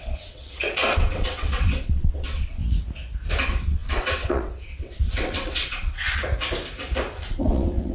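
Bengal kittens playing: faint, irregular clicks, rustles and light knocks of paws and toys on a wooden floor, with soft low bumps underneath.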